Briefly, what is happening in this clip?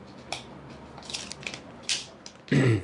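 A sterile suture packet being cut with small scissors and pulled open by hand: a string of small crinkles, snips and clicks.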